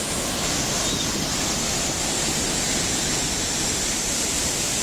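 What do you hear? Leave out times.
Loud, steady rushing of water from a waterfall plunging into its pool and the whitewater stream running below it, unchanging throughout.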